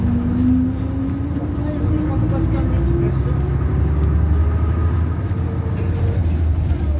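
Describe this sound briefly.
Leyland Panther diesel single-deck bus heard from inside the saloon, its engine running under a steady low drone with road noise.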